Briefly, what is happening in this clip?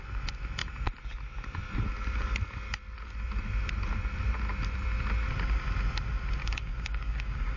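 Motorcycle riding at road speed in the rain: heavy wind noise buffeting the camera microphone, with many sharp ticks of raindrops striking the camera.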